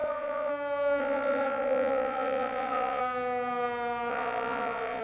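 Air-raid-style siren alarm sounded to celebrate a big card pull: one long steady wail, slowly falling in pitch.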